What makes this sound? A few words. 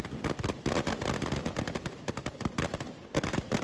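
firecrackers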